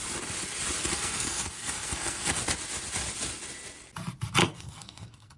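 A thin plastic bag crinkling and rustling as it is shaken to coat salted zucchini slices, a dense crackle for about four seconds. Then come a few sharp knocks, the last the loudest.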